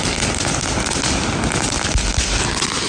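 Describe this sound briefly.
A ground firework burning on the road, giving off a dense, rapid crackle of small pops.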